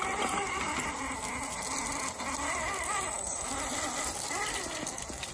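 Small electric motor and drivetrain of a scale RC crawler truck whining, its pitch rising and falling again and again with the throttle, over scattered clicks of tyres on stones. The sound cuts off abruptly at the end.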